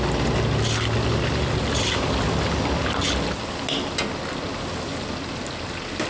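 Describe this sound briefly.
Bean sprouts and chives being stir-fried in a large steel wok: a steady frying sizzle under repeated sharp clanks and scrapes of a metal ladle against the wok.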